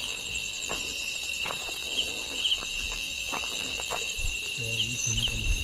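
Crickets and other insects chirping steadily in a forest at night, with a few soft crunches of footsteps through dry leaves and undergrowth.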